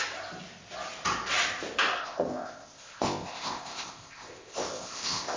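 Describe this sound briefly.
Steel plastering trowel scraping and slapping wet cement mortar: a series of irregular scrapes and knocks as mortar is scooped from a basin and spread on a brick wall.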